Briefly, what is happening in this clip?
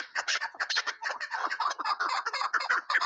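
Chukar partridges calling in a rapid, continuous chatter of clucking notes, the chuck-chuck calls used to lure partridges in hunting.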